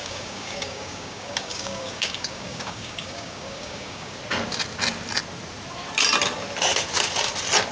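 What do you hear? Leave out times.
Sharp clicks and light clinks of Oreo biscuit halves, cream discs and a table knife against glass bowls as the biscuits are split and their cream is taken off.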